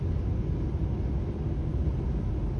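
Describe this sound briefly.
Steady low rumble of a semi-trailer truck cruising, its engine and road noise heard from inside the cab.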